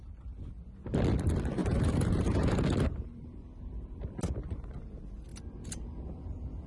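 A vehicle driving over desert ground, heard from inside the cabin as a low steady rumble of engine and tyres. About a second in, a loud rushing noise covers everything for about two seconds, and a few sharp clicks come near the end.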